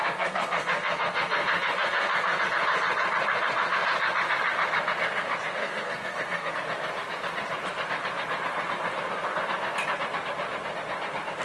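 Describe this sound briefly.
Steam locomotive working a train, its exhaust chuffs in a regular beat that quickens as it gathers speed, with steam hiss.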